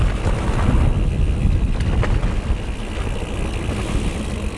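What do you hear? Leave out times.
Mountain bike being ridden along a dirt trail, picked up by an on-bike GoPro: a steady rush of wind across the microphone, with tyres and frame rattling over the ground and a few sharper knocks.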